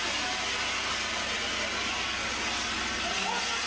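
A burning van's fire giving a steady rushing noise with faint crackling, and men's voices faintly near the end.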